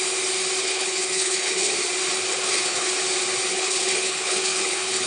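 Mondial Prática 400 W stand mixer running at a steady speed, its motor giving an even whine as the beaters whip eggs and sugar into a batter.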